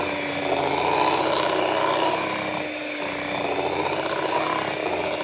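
Electric hand mixer running at a steady speed, its twin beaters churning thick cream cheese and ube batter in a glass bowl.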